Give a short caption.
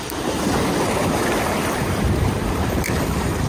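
Turbulent river water rushing and churning below a dam spillway.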